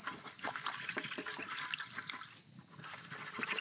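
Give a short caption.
A steady, high-pitched trill from a chorus of insects, unbroken throughout, with scattered small clicks and knocks of handling.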